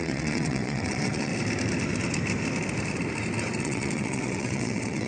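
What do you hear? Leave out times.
A small fishing boat's outboard motor running steadily under way, heard as a dense low rumble mixed with a rush of wind and water.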